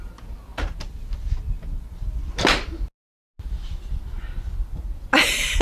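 A golf club striking a ball: one sharp crack a little under two and a half seconds in, with fainter clicks about half a second in. The sound drops out for half a second just after the strike, and a loud burst of noise follows near the end.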